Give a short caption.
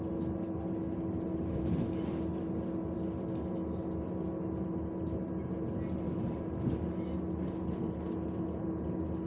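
MAZ-105 city bus heard from inside the passenger cabin while driving.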